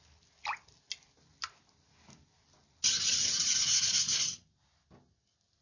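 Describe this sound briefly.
Rubbing across the wet surface of a whetstone.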